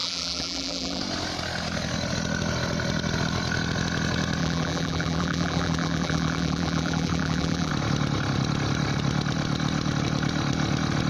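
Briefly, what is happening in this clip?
Vintage Husqvarna 480 CD two-stroke chainsaw, on its original 12-bar-compression engine, cutting alder at high revs. Its note dips and climbs again several times as the throttle is eased and reopened.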